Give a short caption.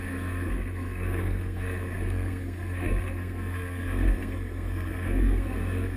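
Motorboat under way at speed: a steady engine drone under the rush of its churning wake and wind on the microphone, with frequent low thumps.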